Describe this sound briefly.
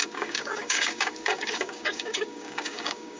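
Irregular clicks, knocks and rattles of hands working loose the plastic shield and sheet-metal tube housing of a rear-projection TV's three-tube assembly, with a faint steady hum underneath.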